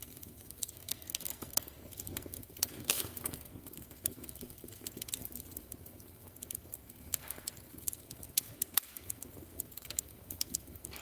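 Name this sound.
crackling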